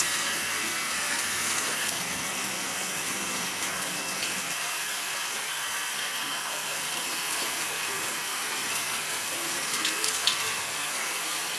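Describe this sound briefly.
Shower turned on at the wall valve.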